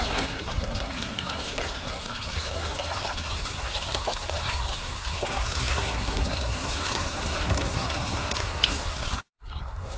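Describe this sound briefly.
Water pouring steadily from a tubewell's outlet pipe into a brick tank, splashing over the cloth held in the stream.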